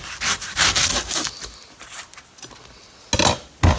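Kitchen knife slicing a red onion very thin on a cutting board, a few soft cuts in the first second and a half. Near the end comes a sharp knock as the knife is set down on the board.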